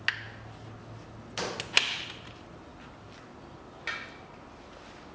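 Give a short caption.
Scattered sharp clicks and knocks of hand work on radiator hoses and their clamps in a car's engine bay.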